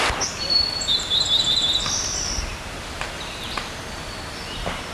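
Rushing river water that cuts off abruptly a fraction of a second in, followed by quiet outdoor ambience with songbirds giving several short high whistles and chirps in the first couple of seconds.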